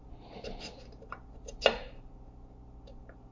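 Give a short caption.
An upside-down piston clinking against a piston ring and the cylinder bore as it pushes the ring down square in the bore for a ring gap check. The sound is a scatter of light metallic clicks.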